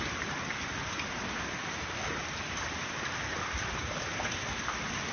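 Heavy downpour of rain on a paved street, a steady even hiss with faint scattered drips.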